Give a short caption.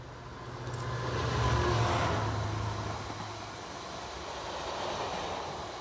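Freightliner Class 59 diesel locomotive 59101.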